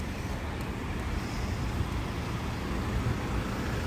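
Steady road traffic noise: an even rush of cars on the street, with no single standout event.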